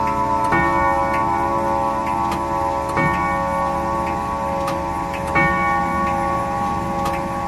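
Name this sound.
grandfather clock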